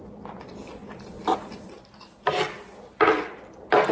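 Close-miked eating sounds: soft chewing, then four short clinks and scrapes about a second apart, each louder than the last, as a fork and spoon scoop rice and beef stew off the plate.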